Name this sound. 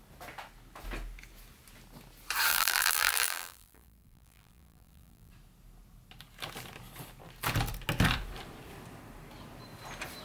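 cat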